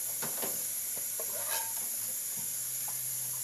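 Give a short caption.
Kitchen tap running steadily into the sink during dishwashing, with scattered clinks and knocks of dishes, a small cluster of them about a quarter of a minute in.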